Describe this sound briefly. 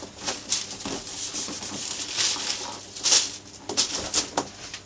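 Latex-gloved fingers rubbing renovating cream into the leather of an old briefcase: a run of scuffing strokes.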